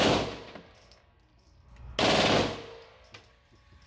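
Kriss Vector 9mm submachine gun fired in two short bursts of rapid full-auto fire, each about half a second long and about two seconds apart. Each burst rings out in the indoor range.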